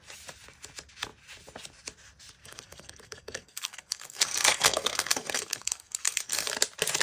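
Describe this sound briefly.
Paper stationery being handled close up: sheets of printed material paper and a stack of note paper rustling, crinkling and being flicked through.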